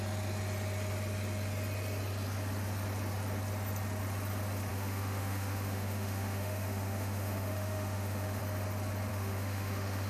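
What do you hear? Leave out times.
Farm tractor engine running at a steady speed on the road.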